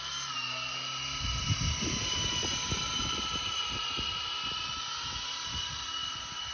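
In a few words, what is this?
RC helicopter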